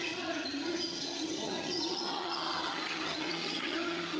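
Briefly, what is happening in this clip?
Live basketball play on a hardwood court in an echoing gym: the ball bouncing, sneakers squeaking in short high chirps, and players and spectators calling out, over a steady low hum.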